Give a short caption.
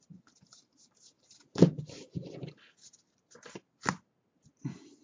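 Stack of 2018 Bowman baseball cards being flipped through and squared up by hand: a string of soft clicks and rustles.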